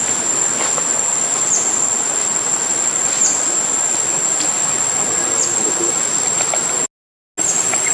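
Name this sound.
insects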